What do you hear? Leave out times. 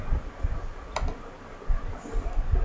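Computer mouse clicks.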